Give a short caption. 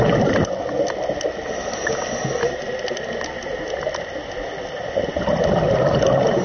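Scuba regulator breathing heard underwater.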